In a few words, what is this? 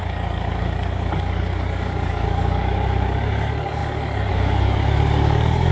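tractor engine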